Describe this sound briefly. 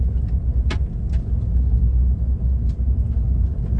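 Car driving on a gravel road, heard from inside the cabin: a steady low rumble of tyres and road noise, with scattered sharp clicks.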